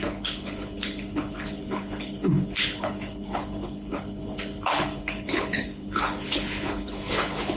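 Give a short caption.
A person biting and chewing crisp raw vegetables: irregular sharp crunches and wet chewing clicks.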